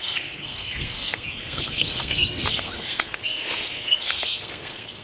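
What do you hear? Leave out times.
Small birds chirping and calling again and again over a steady outdoor background hiss.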